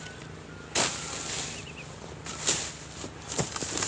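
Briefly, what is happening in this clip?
A long-handled blade swung into dry grass and weeds to clear a field.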